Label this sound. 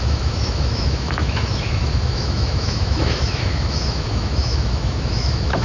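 cricket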